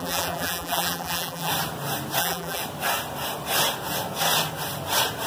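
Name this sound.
paintbrush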